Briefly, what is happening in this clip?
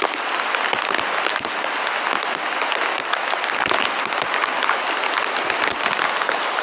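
Rain in a forest.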